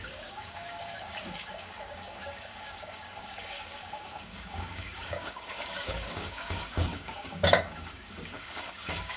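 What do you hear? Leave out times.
Tap water running onto wheat grains in a plastic colander in a kitchen sink as they are rubbed and rinsed by hand.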